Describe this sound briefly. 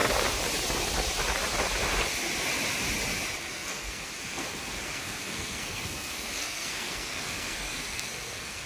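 Strong gusty wind blowing across the microphone and through trees, a rushing noise that swells and eases with the gusts.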